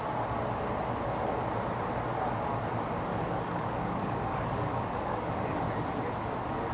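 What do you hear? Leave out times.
A cricket trilling on one high, unbroken note over a low steady rumble of background noise.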